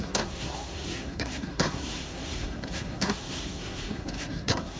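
Metal ladle scraping and knocking against a wok as chow mein noodles are stir-fried, about five sharp clinks over a steady hiss from the burner and the frying.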